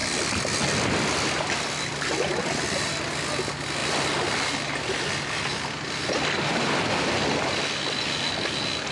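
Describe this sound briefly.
Shallow seawater lapping and sloshing, with wind on the microphone.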